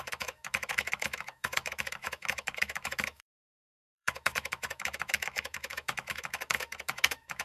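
Rapid keyboard typing, a quick run of keystroke clicks. It pauses briefly twice, then goes silent for about a second near the middle before the typing starts again.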